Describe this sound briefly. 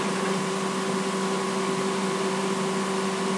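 Steady electrical hum with an even hiss behind it, unchanging throughout.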